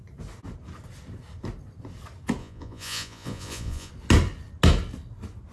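Hands rubbing and pressing a new leather cover onto a car seat, with a few sharp knocks; the two loudest come about half a second apart in the second half.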